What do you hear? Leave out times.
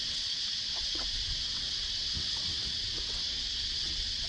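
A steady high-pitched insect chorus buzzing without a break.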